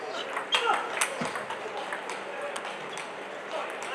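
A few sharp clicks from a celluloid table tennis ball being struck and bouncing as a rally ends, the loudest just over a second in.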